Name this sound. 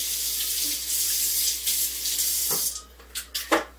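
kitchen faucet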